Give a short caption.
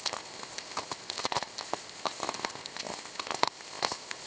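A dog gnawing on a bone, its teeth clicking and crunching against it in irregular sharp bursts.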